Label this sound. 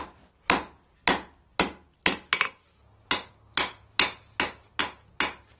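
hammer on anvil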